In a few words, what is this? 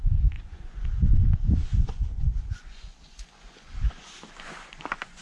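wind noise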